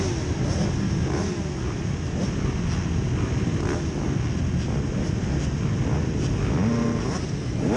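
A row of motocross dirt bikes running at the starting gate, a dense engine din with several bikes revving up and dropping back, mostly in the second half.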